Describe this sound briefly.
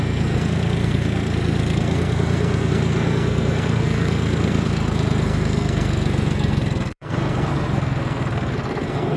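John Deere 5050D tractor's three-cylinder diesel engine running steadily under load while pulling a plough, heard from the driver's seat.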